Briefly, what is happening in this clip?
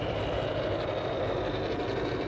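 New Holland L85 tractor's diesel engine idling.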